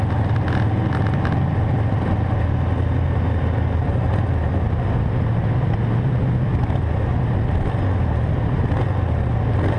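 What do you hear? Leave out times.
Harley-Davidson Sportster XL883's air-cooled V-twin engine running steadily while riding along the road, with road and wind noise.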